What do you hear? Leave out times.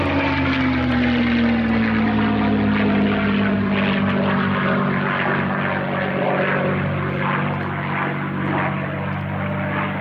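Propeller aircraft engine running.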